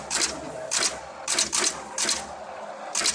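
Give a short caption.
Axial insertion machine's jumper wire station cutting, forming and inserting jumper wires into a circuit board.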